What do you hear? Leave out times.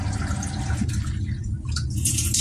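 Water running steadily from a kitchen tap to fill a bowl.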